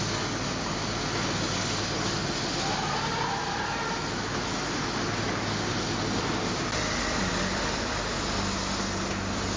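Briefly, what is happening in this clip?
Heavy demolition excavators' diesel engines running with a steady drone, the low note shifting a couple of times. Continuous rumbling and grinding of concrete being broken up runs under it.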